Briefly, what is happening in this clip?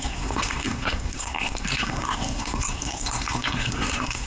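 Close-miked chewing of fried tteok (deep-fried Korean rice cakes): a steady run of small crunching clicks.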